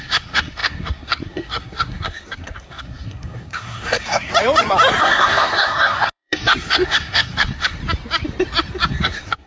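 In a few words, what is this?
laughter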